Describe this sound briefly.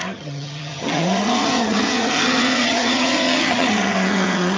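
Rally car engines at full throttle, revving up through the gears, each climb in pitch broken by a drop at the gear change. Three loud spells, one car after another, with quieter gaps between them.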